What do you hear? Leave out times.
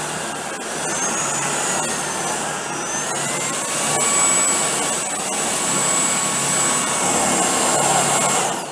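Tineco PURE ONE S11 cordless vacuum running with its mini motorized brush tool on carpet, a steady motor rush with a whine.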